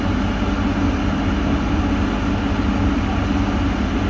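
Komatsu PC210 excavator's diesel engine idling steadily, a constant low hum with no revving.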